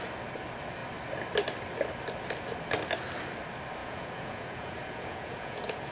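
Steel lock pick clicking and scraping against the pins inside a spool-pinned Master Lock No. 570 padlock, with a tension wrench in the keyway. Light, scattered clicks, bunched about one and a half to three seconds in and again near the end.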